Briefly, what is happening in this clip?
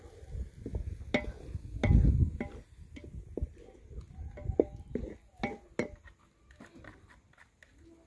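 Metal spoon clinking and scraping in a plastic bowl as a paste is stirred into cold water, along with a wooden spoon knocking in a metal cooking pot. It is a run of quick clicks and knocks.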